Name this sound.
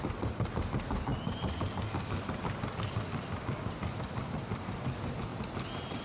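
horse hooves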